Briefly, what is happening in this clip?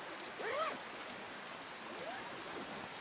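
A steady, high-pitched chorus of insects chirring without a break.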